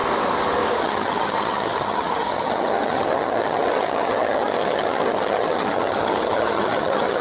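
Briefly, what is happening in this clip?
Battery-powered LGB G-scale model trains running on garden track.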